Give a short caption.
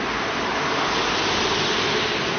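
A steady rushing noise with no distinct events, growing slowly louder.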